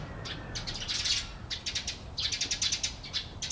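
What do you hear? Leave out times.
Eurasian tree sparrows chirping: clusters of quick, high chirps that come again and again with short gaps between them.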